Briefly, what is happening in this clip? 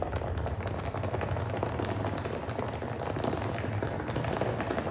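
Footsteps of a large crowd on a hard floor, many steps running together into a dense, continuous patter with occasional sharper taps.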